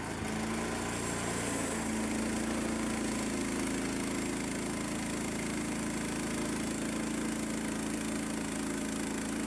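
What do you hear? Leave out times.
A portable bandsaw mill's small gasoline engine running.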